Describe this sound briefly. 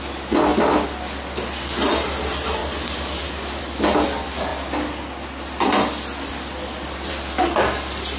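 Steel spatula clinking and scraping on a non-stick dosa tawa in scattered, irregular knocks, over a steady low hum.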